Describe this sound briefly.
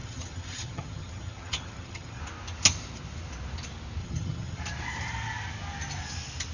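Light metallic clicks and taps from steel steering-column parts being handled and fitted by hand.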